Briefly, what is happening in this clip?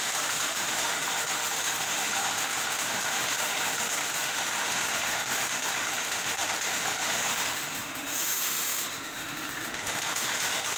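Ridgid drain-cleaning machine running, spinning its spiral steel cable through a drain pipe with a steady mechanical clatter.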